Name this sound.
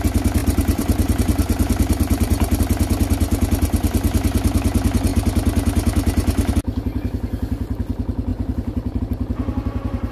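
engine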